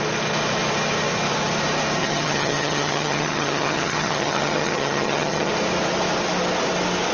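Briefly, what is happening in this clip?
Cummins 100 kW natural gas generator set's Ford WSG-1068 V10 engine running steadily at its governed 1800 rpm, under a load of about 98 kW from a load bank.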